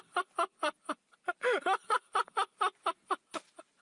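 A high-pitched voice in a quick run of short bursts that rise and fall in pitch.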